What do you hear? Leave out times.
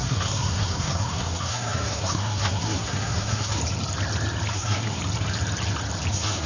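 Water trickling and splashing steadily down a small artificial rock waterfall of concrete and wooden steps into a shallow concrete basin, over a steady low rumble.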